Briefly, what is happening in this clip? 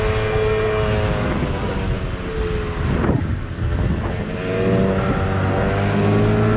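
Motorcycle engine running at road speed as the bike rides along.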